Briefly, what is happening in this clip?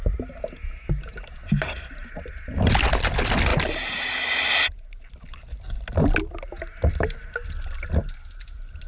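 Underwater sound of a scuba diver's regulator.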